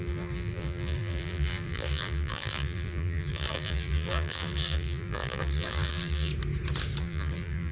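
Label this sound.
footsteps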